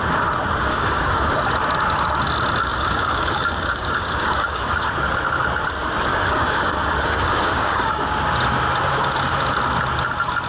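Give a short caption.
A flock of geese honking and gabbling continuously over the low hum of the model boat's motor.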